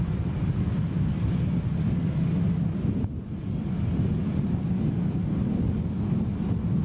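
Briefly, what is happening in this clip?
Truck driving along a road, heard from inside the cab: steady engine and road noise with wind buffeting the microphone.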